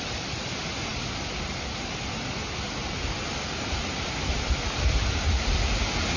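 Heavy rain pouring down in a steady hiss on a street, lawns and trees. A few low thumps come about four and a half seconds in.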